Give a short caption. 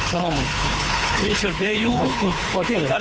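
Several men talking over one another, with a car engine running underneath.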